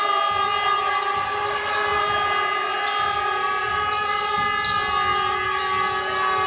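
Loud steady drone of several held horn-like tones together, unbroken throughout, with faint low thuds underneath.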